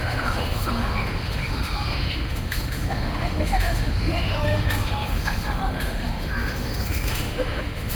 Beitou, Taipei - People in the park
People from different countries chatting, Sony PCM D50 + Soundman OKM II